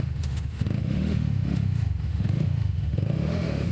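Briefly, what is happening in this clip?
Dirt bike engine revving in repeated surges, the revs rising and falling as the rider works the throttle to climb over rocks. A few sharp clacks come early on.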